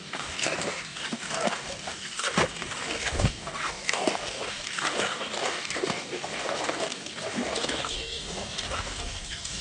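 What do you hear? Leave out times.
Shallow river water trickling and splashing as hands work a bamboo fish trap in it.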